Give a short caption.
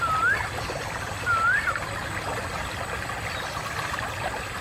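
Shallow stream trickling over stones.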